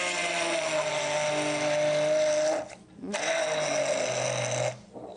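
Hand-held immersion blender running in a glass jug, puréeing white beans with a little olive oil. It runs for about three seconds, stops briefly, then runs again for about a second and a half before stopping near the end.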